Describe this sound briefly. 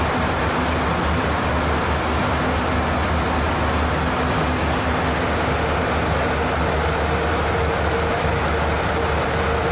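Steady rushing cabin noise of a Boeing 737 flight deck in flight.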